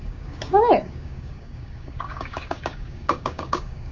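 A short pitched call that rises then falls, followed about a second later by a quick run of light clicks and knocks as a canvas board is handled and shifted on a wooden easel shelf.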